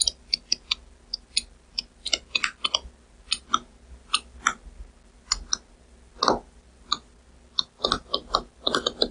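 Stylus tapping and clicking on a tablet screen while handwriting: faint, irregular short taps, some bunched in quick clusters.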